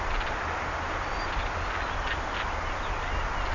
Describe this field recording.
Ling Kok Shan, with a height of 250m, located at the east part of Lamma Island, getting famous of its strange rocks. You can hear different kinds of bird and hawks calls, as well as some plane flying over. 菱角山高250米位於南丫島東部，有不少奇岩怪石。你可聽到不同鳥類和鷹的叫聲，以及飛機聲。, #Bird, #Hawk, #Eagle, #Seagull, #Crow, #Cricket, #Plane, #Wind